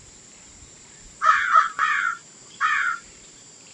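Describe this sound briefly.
Outdoor ambience: a steady high-pitched insect buzz with faint scattered bird chirps.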